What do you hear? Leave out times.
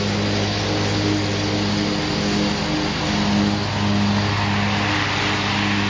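Commercial walk-behind lawn mower with a stand-on sulky, its engine running steadily as it mows past close by.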